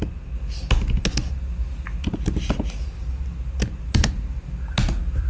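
Keystrokes on a computer keyboard: scattered, irregular clicks with short pauses between them as a line of code is typed.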